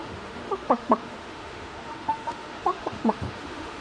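About half a dozen short clucking calls, each a quick falling note, over the steady hiss of rain.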